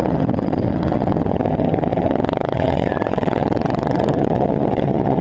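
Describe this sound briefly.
Racing ride-on lawn mower's engine running steadily at speed, heard close up from on board the mower.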